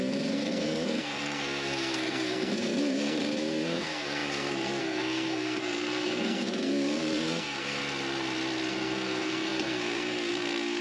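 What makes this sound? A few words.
dirt bike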